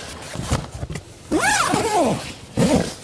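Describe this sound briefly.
A zipper pulled in long strokes, three of them clear, its pitch rising or falling as the pull speeds up or slows, with rustling handling noise in between.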